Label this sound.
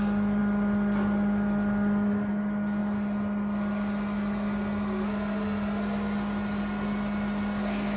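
exhaust fan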